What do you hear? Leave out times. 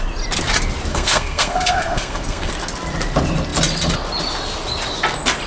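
Metal clanks and knocks from a barrel smoker grill being wheeled across paving stones.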